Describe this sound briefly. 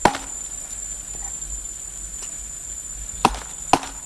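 A heavy knife chopping raw chicken on a round wooden chopping block.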